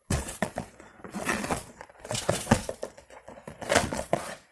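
Handling noise from a zippered hard sunglasses case in a cardboard box: irregular rustles and light knocks as the case is handled and unzipped.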